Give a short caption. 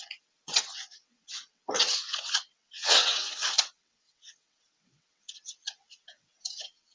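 Stiff printed joss paper rustling and crinkling in irregular bursts as hands press and spread the folded pleats of a paper rosette.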